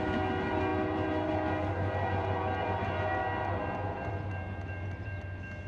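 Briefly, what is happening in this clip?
Railroad grade-crossing warning bell ringing steadily over the rumble of freight cars rolling away.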